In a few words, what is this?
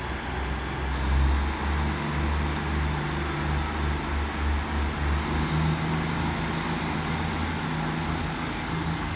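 diesel train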